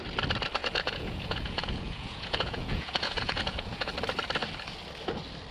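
Mountain bike ridden over rough trail: tyres crunching and the bike rattling in quick irregular clicks, over a low rumble of wind on the microphone.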